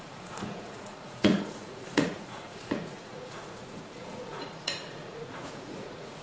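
A few light clicks and taps of a metal knife and cake server against a glass cake stand while a cream cake is sliced, over a quiet room.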